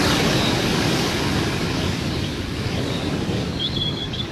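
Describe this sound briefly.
Small waves washing onto a sandy beach, a steady surf hiss.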